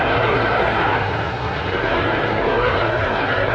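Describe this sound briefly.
Boeing 777-200ER's twin turbofan engines at takeoff thrust as the airliner accelerates down the runway: a loud, steady jet roar with whining tones over it.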